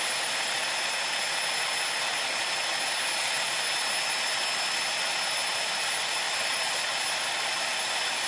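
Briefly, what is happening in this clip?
Steady mechanical roar of fire apparatus running at the scene.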